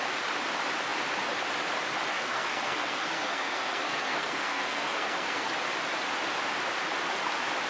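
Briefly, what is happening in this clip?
Mountain stream rushing steadily over rocks, an even, unbroken water noise, with a few faint small clicks now and then.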